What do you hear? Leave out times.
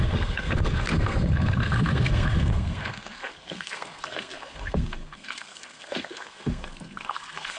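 Canoe paddling: paddle strokes splashing and dripping in the water, with wind rumbling on the microphone.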